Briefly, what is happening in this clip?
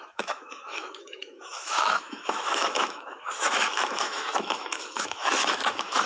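Close-miked chewing of shaved ice coated in matcha powder: irregular crunching and crackling of ice between the teeth, with wet mouth sounds.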